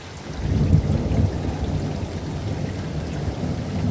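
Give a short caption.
Thunderstorm.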